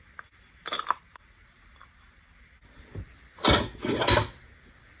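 Metal parts clinking and knocking as they are handled: a light click about a second in, then two louder metallic clanks about half a second apart past the middle.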